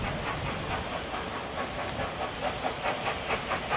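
SECR P Class 0-6-0 tank locomotive No.323 "Bluebell" working steam: an even, quick beat of exhaust chuffs with steam hiss, about five beats a second, growing more distinct in the second half.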